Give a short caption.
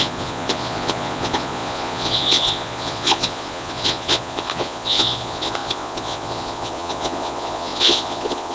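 Small hand digging tool scraping and chipping at dry soil, faint irregular scrapes and clicks as the hole is dug out.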